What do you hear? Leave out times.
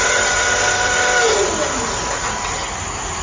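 A homemade RC crane's electric drive motor whining under load as it lifts a heavy load, its pitch wavering.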